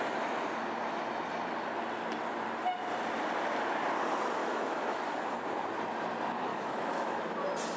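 Steady city traffic noise as buses and cars go by on an avenue, with one brief sharp knock about two and a half seconds in.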